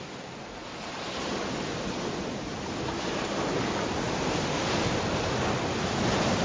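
Ocean surf: a steady wash of waves that slowly grows louder, swelling gently now and then.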